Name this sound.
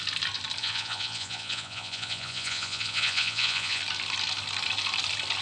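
frying egg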